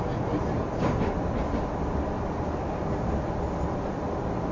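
Oimachi Line commuter train heard from inside the carriage while running at speed: a steady rumble of wheels and car body, with a few sharp clacks about a second in.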